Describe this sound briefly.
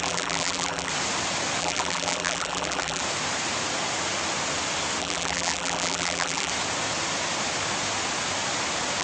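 Rain falling steadily: a loud, even hiss that does not change.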